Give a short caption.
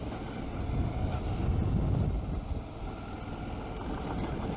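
Suzuki V-Strom 650's V-twin engine running under way on a gravel road, its pitch rising and falling several times as the throttle is opened and closed.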